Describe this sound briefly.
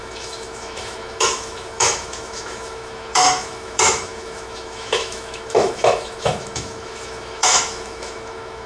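A spoon clinking and knocking against a stainless steel mixing bowl while thick batter is stirred, in irregular strokes.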